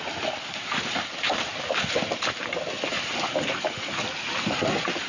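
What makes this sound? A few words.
bamboo poles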